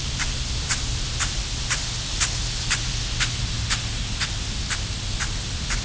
Malton, UK - crop irrigation ... potatoes ...
crop irrigation ... potatoes ... dpa 4060s clipped to bag to zoom h5 ... unattended time edited extended recording ... bird calls ... from ... yellow wagtail ... wood pigeon ... pheasant ... wren ...